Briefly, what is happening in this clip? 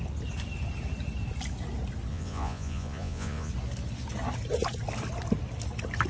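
Small rocky stream trickling steadily over stones.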